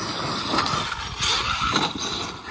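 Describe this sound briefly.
Large-scale brushless electric RC trucks driving hard on loose gravel, their tyres churning and spraying stones.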